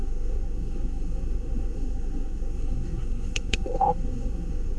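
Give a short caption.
Yaesu FTM-100DR radio control head giving key beeps as its buttons are pressed to enter a callsign.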